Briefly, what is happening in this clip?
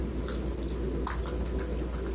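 Bengal cat eating meat from a stainless steel bowl.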